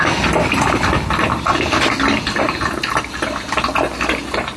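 Pug lapping water from a small cup on the floor: a quick, irregular run of wet laps, several a second.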